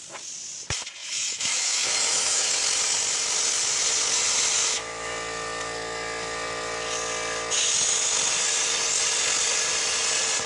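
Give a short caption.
Handheld plasma cutter hissing as it cuts through steel plate, in several long stretches that start and stop abruptly. Between them a steady machine hum with a pitched drone.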